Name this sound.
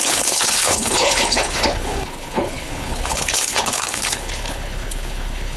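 car crushing cube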